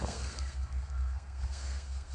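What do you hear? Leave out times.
Steady low rumble of wind buffeting the microphone on open ice.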